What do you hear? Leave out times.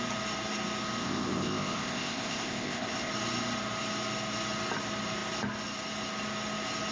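Vertical knee milling machine running with a steady motor hum.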